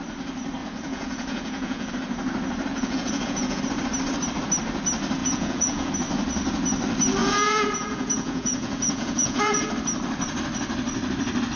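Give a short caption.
Narrow-gauge steam train of the Brocken railway approaching, its running noise growing steadily louder.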